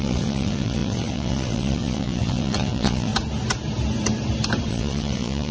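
A steady engine hum running at idle, with a quick string of about six sharp clicks between about three and five seconds in.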